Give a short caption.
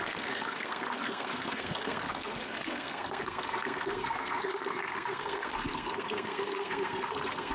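Shallow stream water trickling and running over rocks.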